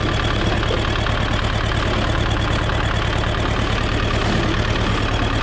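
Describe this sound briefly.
Władimirec T-25 tractor's air-cooled two-cylinder diesel idling steadily.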